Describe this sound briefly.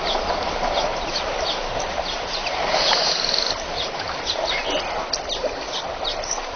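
Water splashing and sloshing as elephants wade and play in a waterhole, with irregular louder splashes.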